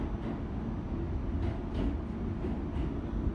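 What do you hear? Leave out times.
1975–78 Pullman Standard R46 subway car running through a tunnel, heard from inside the car: a steady loud rumble of wheels on rail.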